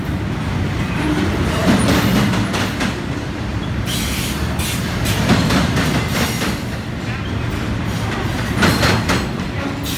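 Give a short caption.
Double-stack container train of loaded well cars rolling past close by: a steady rumble of steel wheels on rail, clatter and knocks as wheel sets pass over the joints, and a high wheel squeal that comes and goes.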